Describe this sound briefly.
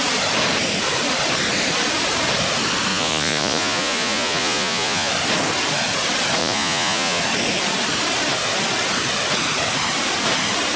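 Waterfall rushing.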